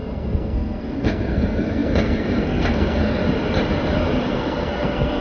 Sound effects > Vehicles
Sound recording of a tram passing by. While moving the tram travels over a unsmooth surface causing an audible thump multiple times. Recording done in Hervanta, Finland near the tram line. Sound recorded with OnePlus 13 phone. Sound was recorded to be used as data for a binary sound classifier (classifying between a tram and a car).
Finland, Public-transport, Tram